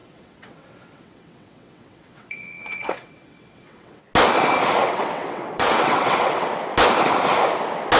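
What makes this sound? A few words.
handgun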